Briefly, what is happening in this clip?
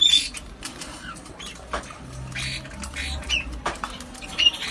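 Caged kakariki parakeets.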